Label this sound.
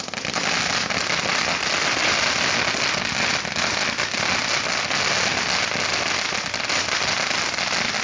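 firework fountain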